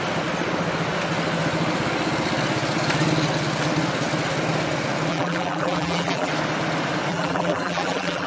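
Engine of an old Toyota 'buaya' dump truck running steadily at low revs as the truck drives slowly up a gravel road. The note swells a little about three seconds in.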